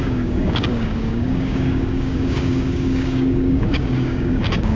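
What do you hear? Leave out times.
Sea-Doo personal watercraft running at speed through choppy water.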